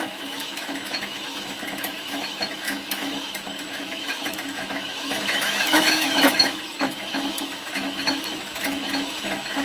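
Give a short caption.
Cordless drill spinning a homemade coil-winding jig, winding copper magnet wire into loops for a motor winding.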